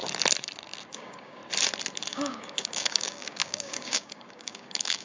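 Clear plastic packaging bag crinkling and crackling as fingers squeeze the soft squishy toys inside it, in uneven bursts that get busier about one and a half seconds in.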